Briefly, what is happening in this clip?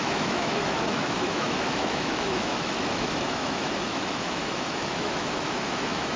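Atlantic waves surging into a narrow rock crevice.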